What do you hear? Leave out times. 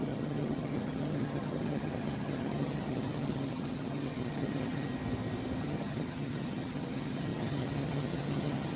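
Mi-17 helicopter's twin turboshaft engines and main rotor running steadily, heard from inside the cockpit: a loud, dense hum with a steady low drone and a thin high whine above it.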